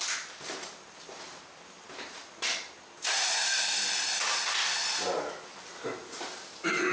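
Air rushing out of the balloon through the drinking-straw jets of a home-made balloon-powered helicopter: a sudden hiss about two and a half seconds in, strong for about a second and then fading over the next two as the balloon empties, with a sharp click partway through.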